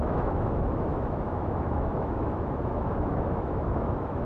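Steady wind noise buffeting the microphone: a dense, even rumble with no distinct tones.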